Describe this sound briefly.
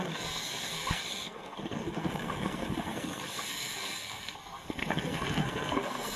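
Scuba diver breathing through a regulator underwater.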